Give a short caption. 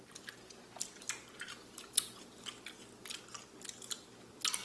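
Whole pickles being bitten and chewed, with irregular sharp, crisp crunches.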